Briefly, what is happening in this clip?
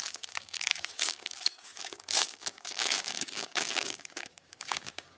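Foil wrapper of a Topps football card pack crinkling and crumpling in the hands as it is torn open and pulled off the cards.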